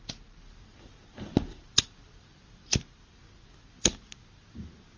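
A pocket lighter being struck over and over: about five sharp separate clicks, the last one about four seconds in lighting a flame.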